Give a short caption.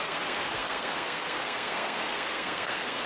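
Mountain torrent rushing through the gorge, a steady full roar of water with a few faint clicks on top.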